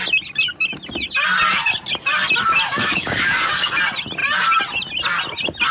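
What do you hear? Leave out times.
A boxful of young native × Rhode Island Red cross chicks peeping continuously, many shrill cheeps overlapping, with the knocks and rustle of the cardboard box as they are lifted out by hand.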